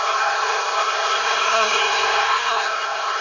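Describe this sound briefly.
Scag commercial walk-behind mower running as it cuts through tall, thick grass.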